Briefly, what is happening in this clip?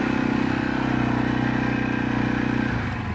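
Arctic Cat ATV engine running steadily as the quad rides slowly through mud.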